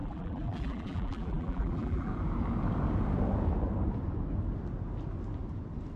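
A vehicle passing by, its noise swelling to a peak about three seconds in and then fading, over a steady low rumble of wind on the microphone.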